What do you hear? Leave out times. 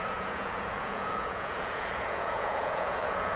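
Jet airliner engines running at taxi power: a steady rushing noise with a faint, broken high tone riding on top.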